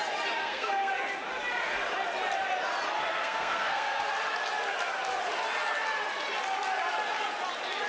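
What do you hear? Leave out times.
Spectators shouting and yelling from around a fight cage, many voices overlapping at a steady, loud level, with a few dull thuds.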